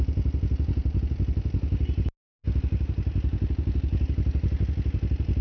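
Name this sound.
motorcycle engine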